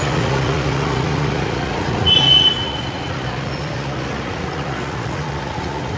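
A motor vehicle's engine running steadily amid street traffic noise, with a short high-pitched tone about two seconds in.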